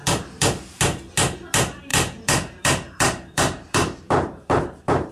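A small hatchet striking a wooden roof beam with a quick, even run of sharp blows, nearly three a second, about seventeen in all. The blows stop right at the end.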